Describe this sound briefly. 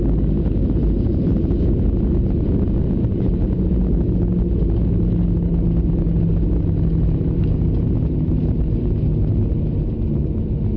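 Boeing 737-800 cabin noise just after landing: the CFM56-7B engines and the roll of the wheels make a heavy, loud rumble as the jet decelerates down the runway.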